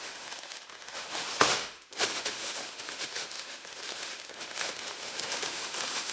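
Plastic packaging crinkling as hands handle a clear plastic bag and a polythene mailer bag, with one sharper, louder crackle about one and a half seconds in.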